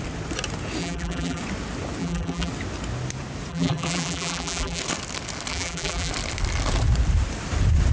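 Thin plastic food bag crinkling and rustling as hands take food from it, densest from about three and a half to six and a half seconds in. A brief low hum near the end.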